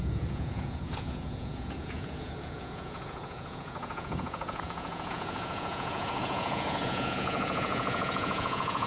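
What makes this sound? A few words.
truck engine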